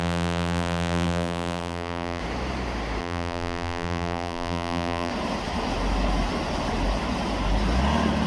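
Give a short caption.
Toyota 4x4 pickup engines running under load as the trucks drive through a rushing rocky creek, the water noise and spray steady over the engine note.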